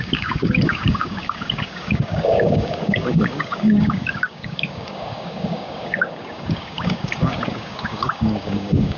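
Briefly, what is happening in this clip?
Kayak paddle working the canal water.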